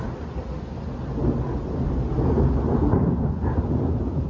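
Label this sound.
thunder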